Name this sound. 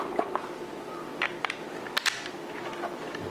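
camera handling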